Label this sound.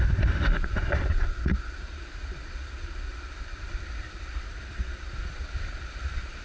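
creek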